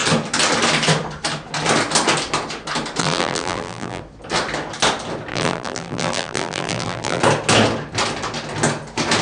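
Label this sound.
flour bag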